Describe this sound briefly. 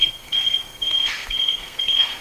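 Warning beeper on a powered wall-panel transfer conveyor.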